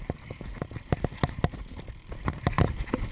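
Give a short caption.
Mountain bike rolling fast downhill over rock and gravel, its frame, chain and wheels rattling with many irregular sharp knocks over a steady low rumble of tyres on the trail.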